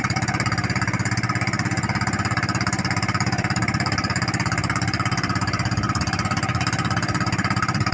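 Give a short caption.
Small fishing boat's engine running steadily at constant speed.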